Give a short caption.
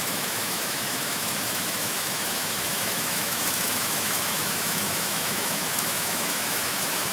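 Heavy rain pouring steadily onto a paved street and garden plants: an even hiss with scattered individual drop ticks.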